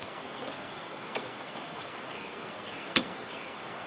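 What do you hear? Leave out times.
Steady rushing of a valley stream, with a few sharp clicks and knocks scattered through.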